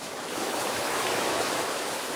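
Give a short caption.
Small ocean waves breaking on a sandy beach and washing up the shore.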